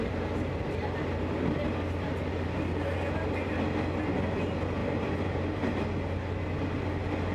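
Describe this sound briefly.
Sanriku Railway diesel railcar running through a tunnel, heard inside the passenger car: a steady, loud rumble of wheels and engine.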